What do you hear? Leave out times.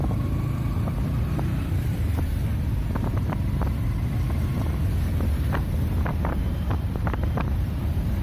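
Boda boda motorcycle taxi engine running steadily under a deep rumble of wind and road noise while riding through traffic.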